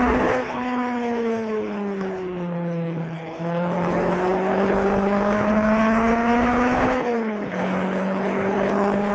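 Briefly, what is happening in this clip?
Lotus Exige engine heard from inside the cabin on a track lap.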